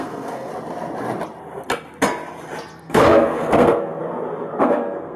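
Skateboard wheels rolling on concrete, broken by sharp wooden clacks as the board is popped and lands, the loudest hit about three seconds in.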